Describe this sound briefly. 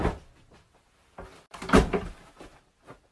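A few dull knocks and thumps with some rustling.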